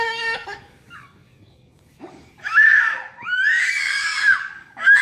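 Baby crying: after a brief lull, long high-pitched screaming wails in the second half, with another wail starting near the end.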